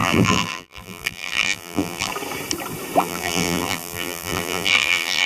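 Double-bladed paddle strokes from a lightweight pack canoe: water splashing and dripping off the blades, with a few sharp knocks and a short gap about half a second in. There are two louder splashes near the end.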